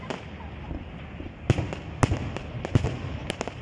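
Fireworks going off: irregular sharp bangs of bursting shells, a handful of loud ones in the second half, over a continuous background din.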